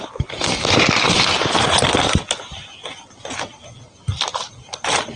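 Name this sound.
plastic bag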